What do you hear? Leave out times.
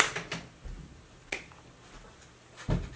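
Finger snapping: about seven sharp snaps at uneven spacing, with soft low thuds between them.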